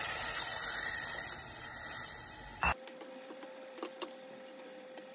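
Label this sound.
sizzling food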